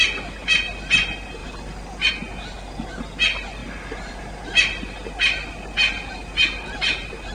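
Lioness lapping water from a shallow puddle: a series of about a dozen short, wet laps, irregularly spaced at roughly one to two a second.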